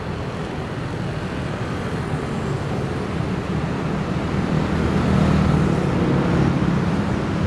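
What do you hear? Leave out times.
Busy road traffic: a steady wash of engine and tyre noise, swelling several times as vehicles pass close.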